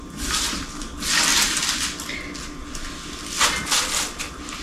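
Chopped raw cabbage rustling and crinkling softly as it is swept by hand off a wooden cutting board into a pot and pressed down with the hands.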